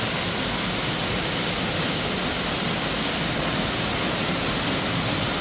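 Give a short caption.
Industrial cashew sieving machine running: a loud, steady mechanical rattle and rush of raw cashew nuts being fed and shaken across its vibrating screen.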